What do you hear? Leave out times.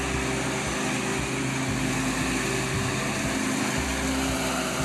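Engine of a remote-controlled tracked mower running steadily as it tracks across the lawn towing a leaf sweeper.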